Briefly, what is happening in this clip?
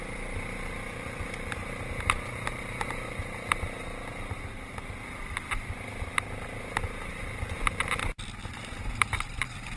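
Yamaha Grizzly 660 ATV's single-cylinder engine running as it climbs a rough grassy track, heard from on board, with frequent sharp knocks and rattles over the bumps.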